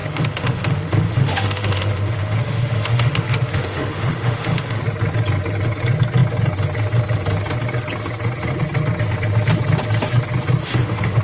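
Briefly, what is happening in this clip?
A fishing boat's engine running steadily with a low, even throb, and a few light knocks on deck.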